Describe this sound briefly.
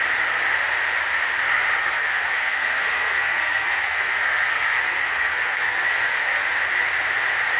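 Steady night-time swamp chorus: a continuous shrill hum, centred high, with a faint low rumble beneath it. No calls or howls stand out.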